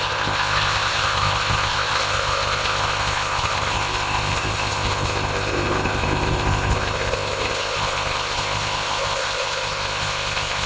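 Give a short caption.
Ford 7.3 L Power Stroke turbo-diesel V8 idling steadily.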